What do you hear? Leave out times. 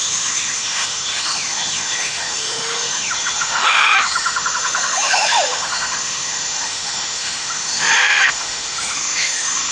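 Outdoor nature ambience: birds chirping and calling, over an even, pulsing high insect chirp.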